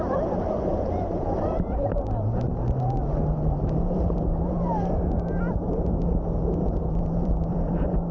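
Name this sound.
motorboat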